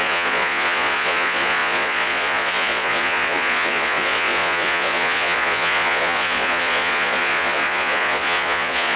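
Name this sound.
applause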